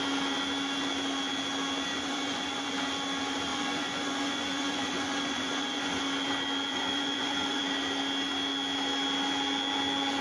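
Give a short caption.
Tilt-head stand mixer running steadily at its top speed with an even motor whine, kneading a wet, 100%-hydration pizza dough while the gluten develops.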